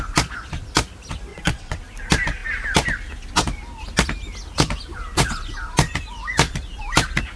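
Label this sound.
hoe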